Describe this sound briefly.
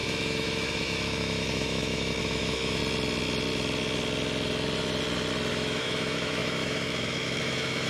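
Zenoah G23LH two-stroke engine with a high-compression head kit and expansion pipe, running steadily on the stand.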